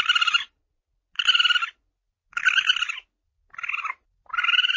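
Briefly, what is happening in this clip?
Asian palm civet calls from a hunters' lure recording.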